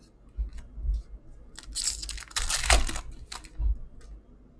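Crinkly trading-card pack wrapper being torn and crumpled for about a second, a little under two seconds in, with a few light clicks of cards being handled before and after.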